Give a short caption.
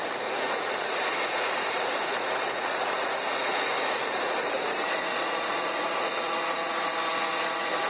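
RC model plane's motor and propeller in flight, heard through the onboard camera's microphone: a steady drone with a haze of rushing air.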